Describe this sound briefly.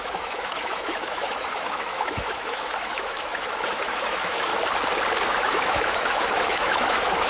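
Steady running and splashing water from pool water features, with sheer descents spilling into the pool.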